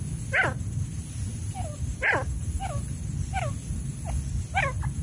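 Female grey francolin calling: two loud, harsh single calls a little under two seconds apart, with softer short falling notes between them and a quick run of them near the end.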